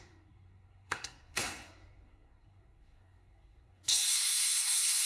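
Sharp metal clinks as the lid and whistle weight are fitted onto an aluminium Prestige Popular pressure cooker. About four seconds in, a sudden loud, steady hiss starts: the cooker's whistle blowing steam as it comes up to pressure.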